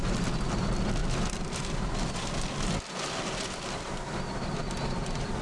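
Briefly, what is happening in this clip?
Heavy rain and wind around a storm-chase vehicle.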